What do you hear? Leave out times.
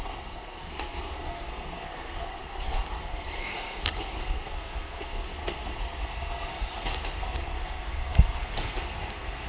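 Diesel local train approaching the station, its rumble growing steadily louder as it nears.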